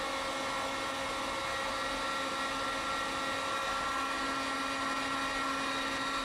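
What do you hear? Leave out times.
Drill Master heat gun blowing hot air on its high setting, its fan motor giving a steady whining hiss after rising to speed in the first moment.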